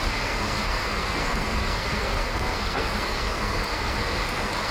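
Heavy rain drumming steadily on a farm building's roof, a constant hiss with a low rumble under it.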